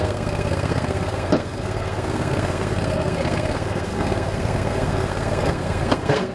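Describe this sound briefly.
Skid steer loader's engine running steadily, heard from inside the operator's cab while the machine works its grapple bucket.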